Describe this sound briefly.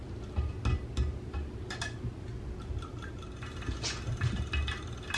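Irregular light clicks and taps from a battery-powered robotic fish toy swimming inside a glass swing-top jar of water, with a cat's paw touching the glass.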